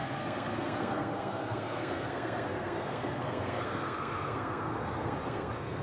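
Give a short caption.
Jet engines of a taxiing Finnair airliner.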